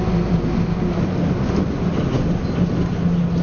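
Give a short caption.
Scania K280UB bus's 9.3-litre five-cylinder DC9 diesel running under way, heard from inside the cabin, its note slowly rising and falling as the bus drives.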